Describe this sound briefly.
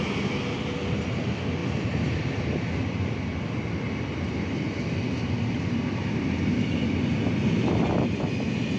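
Freight train of cement hopper wagons rolling slowly past behind an M62 diesel locomotive: a steady heavy rumble of wheels on rails, with the locomotive's diesel engine running and a sharp clank now and then.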